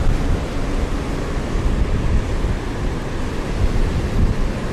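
Wind buffeting the microphone over the rush of surf on the beach and against the rock jetty: a loud, gusty rumble.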